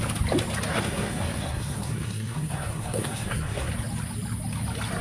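Water running out through a shrimp pond's sluice gate into a bag net: a steady rush and trickle with a few faint ticks.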